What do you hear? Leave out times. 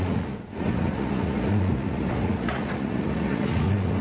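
A steady mechanical hum, held at one pitch, with a few faint knocks.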